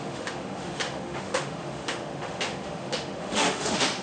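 Off-camera kitchen handling noises: a run of light knocks about twice a second, then a louder clunk near the end, like a door being opened.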